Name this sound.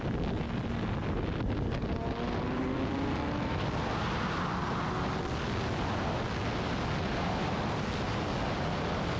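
motorcycle engine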